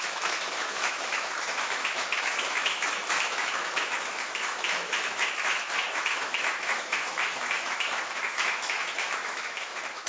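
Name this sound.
audience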